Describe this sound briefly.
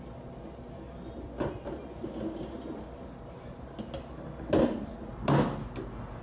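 Plastic parts of a Flowtron bug zapper clicking and knocking as the top plate with its lamp and wiring is handled and fitted back onto the plastic cage.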